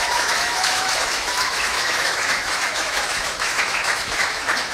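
Congregation applauding: many hands clapping steadily, tapering off slightly near the end.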